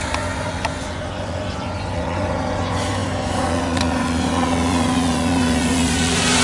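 Walkera F210 racing quadcopter in flight, its four brushless motors and propellers whining with pitch that drifts as the throttle changes. It grows louder near the end as it passes close by.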